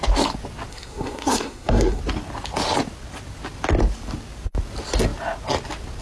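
Close-up eating sounds: slurping from a bowl and wet chewing, in irregular short smacks and sips.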